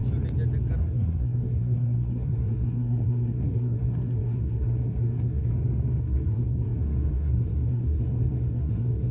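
Turboprop airliner's engines and propellers running at a steady low drone, heard inside the cabin as the aircraft rolls fast along the runway.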